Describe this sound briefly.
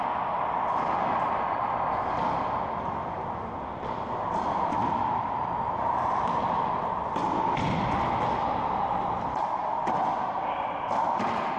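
Racquetball being played: a string of sharp, irregularly spaced hits as the ball is bounced, struck by racquets and rebounds off the walls and hardwood floor of the enclosed court, over a steady background hum.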